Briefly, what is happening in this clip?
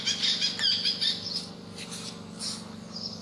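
Birds chirping.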